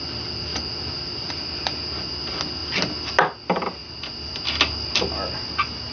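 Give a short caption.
Light, scattered metal clicks of a hex wrench backing out the rear-cap bolts of a framing nail gun.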